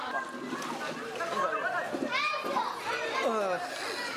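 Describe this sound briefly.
Several children's voices talking and calling out over one another.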